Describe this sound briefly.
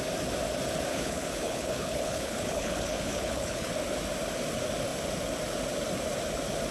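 Steady rushing of a fast-flowing river, with a few brief soft knocks here and there.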